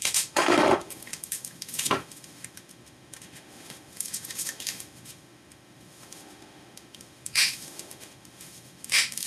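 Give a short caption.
Copper wire being cut and pulled out of a hedge trimmer part by hand: irregular snips, crackles and scraping.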